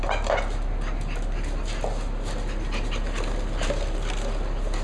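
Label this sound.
puppy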